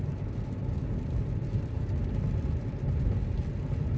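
Road noise inside a moving car: a steady low rumble of tyres and engine on a rain-wet road.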